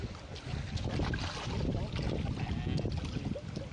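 Wind buffeting the microphone with water sloshing and splashing in a swimming pool, and faint voices in the background.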